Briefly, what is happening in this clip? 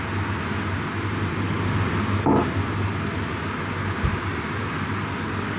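Steady room noise with a few scattered clinks and knocks of small objects being handled.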